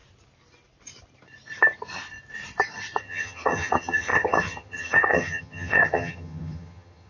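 Light, ringing clinks of small hard objects, about a dozen in an irregular run that starts nearly two seconds in. Each one rings on at the same high pitch.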